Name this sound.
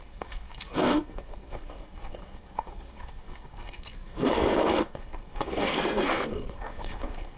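eating noodles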